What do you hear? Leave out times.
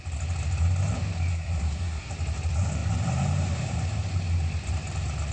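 Chevrolet Chevelle hot rod's engine idling loudly at the drag-strip start line.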